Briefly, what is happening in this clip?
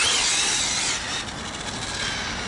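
Arrma Infraction 6S brushless RC car under hard power, its tires spinning and scrubbing on asphalt over the whine of its electric motor.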